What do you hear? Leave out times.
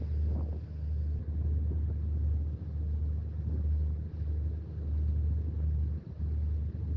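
Steady low rumble of a small boat under way, its engine drone mixed with wind buffeting the microphone and splashing water.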